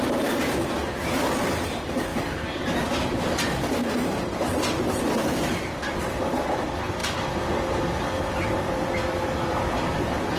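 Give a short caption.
Cabin running noise of a JR 115-series electric train in motion: a steady rumble of wheels on rail with scattered rail-joint clicks.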